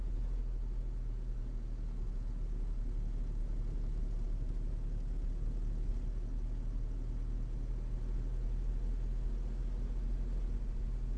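1931 Ford Model A pickup's four-cylinder flathead engine running steadily as the truck drives along, a constant low drone with no change in pace.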